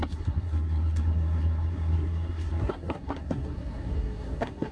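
Low, steady engine rumble of a passing road vehicle for about three seconds. As it fades, a run of sharp knocks and clicks sets in.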